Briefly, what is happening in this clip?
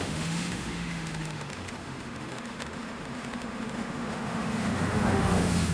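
Rain falling steadily while a vehicle passes on the wet road.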